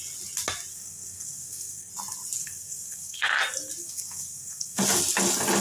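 Fresh coconut pieces sizzling faintly in hot oil in a steel kadai, with a sharp click under a second in and a brief louder noise midway. From about five seconds a spatula stirs the pieces round the pan, and the sizzling and scraping grow louder.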